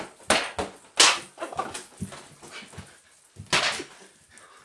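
Flurry of whacks and slaps from a mock fight, a big red glove and a handheld kitchen strainer swung at each other, several hits a second at uneven spacing. The hardest hits land about a second in and just before four seconds, with a quieter, scuffling stretch between.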